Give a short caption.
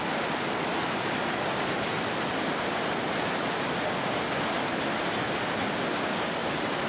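Bridal Veil Falls at Niagara: a heavy waterfall pouring and crashing onto boulders, a loud, steady rush of water.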